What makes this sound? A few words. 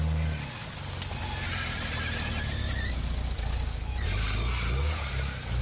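car engine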